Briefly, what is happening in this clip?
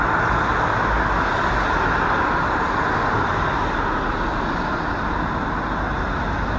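Steady road traffic noise.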